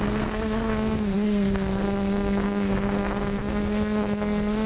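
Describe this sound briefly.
FPV drone's electric motors and propellers humming loudly over wind rushing across the onboard camera's microphone.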